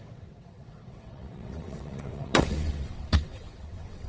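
Aerial firework shells bursting overhead: a low rumble, then three sharp bangs in the second half, the first about two seconds in.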